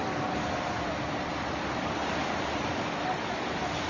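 Steady rushing noise of beach surf and wind on the microphone, even in level throughout, with a faint steady low hum under it.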